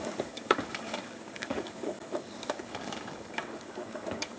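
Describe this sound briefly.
Wooden spoon stirring risotto rice in a stainless-steel stockpot, the wine and stock simmering, with scattered light scrapes and taps against the pot.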